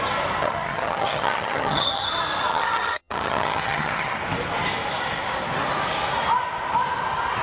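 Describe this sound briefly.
A basketball bouncing on a wooden sports-hall floor during play, with sneaker squeaks and the voices of players and spectators echoing in a large hall.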